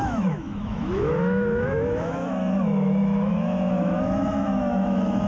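Quadcopter racing drone's brushless motors whining from the onboard camera, their pitch swooping up and down with the throttle: a sharp drop about half a second in, then back up and holding with slow swells. Gusty wind on the microphone adds a low rumble underneath.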